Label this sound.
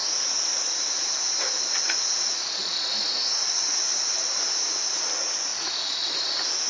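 insect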